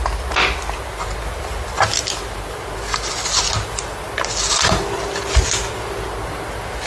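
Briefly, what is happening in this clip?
Scattered small clicks and crinkles of gloved fingers and tweezers handling a thin flex ribbon cable as a strip of tape is peeled off it, about six sharp clicks in all.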